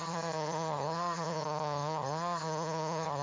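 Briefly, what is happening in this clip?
Two-stroke chainsaw ripping lengthwise through a rambutan log at high revs.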